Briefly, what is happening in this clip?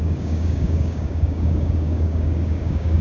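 Steady low rumble of wind buffeting the microphone outdoors.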